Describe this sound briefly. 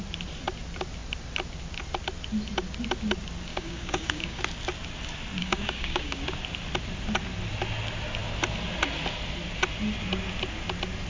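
Handling noise of a handheld camera: faint, irregular small clicks and rustles over a low steady hum.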